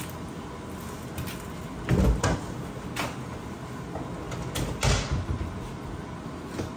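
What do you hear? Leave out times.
Kitchen cabinet doors being opened and shut.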